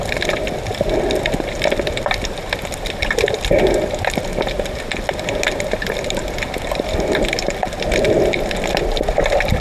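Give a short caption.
Underwater sound picked up by a camera in a waterproof housing.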